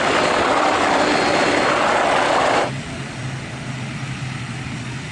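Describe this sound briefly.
Police MBB Bo 105 helicopter hovering low over the runway: a loud, steady rush of turbine and rotor noise.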